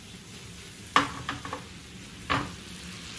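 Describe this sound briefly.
Bacon strips sizzling steadily in oil in a frying pan.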